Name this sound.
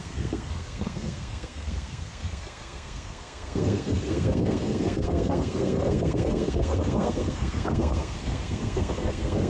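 wind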